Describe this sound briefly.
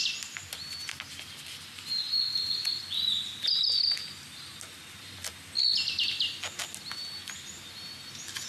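Tape-covered paper crinkling and clicking faintly under the fingers as it is pressed and smoothed, with birds chirping in the background.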